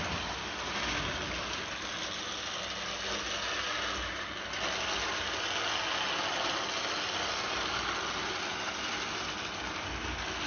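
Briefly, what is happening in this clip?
O gauge Lionel toy train running on tinplate track.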